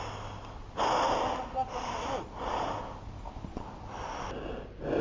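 A person breathing heavily close to the microphone: several loud, uneven breaths, the strongest about half a second in.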